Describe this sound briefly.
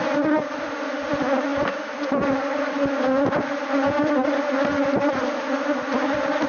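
Honeybees buzzing in large numbers around an opened hive: a loud, continuous drone that swells and dips as bees fly close past.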